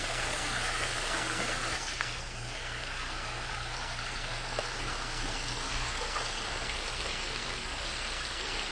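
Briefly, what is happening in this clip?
Mall fountain water splashing steadily.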